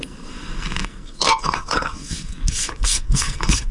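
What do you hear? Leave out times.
Small metal parts scraping, clicking and knocking as a folding backpacking canister stove is handled and screwed onto a gas canister.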